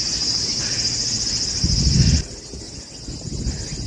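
Insects shrilling loudly in a high, pulsing chorus of two voices. The lower-pitched one cuts off suddenly about two seconds in, leaving a fainter, higher shrill.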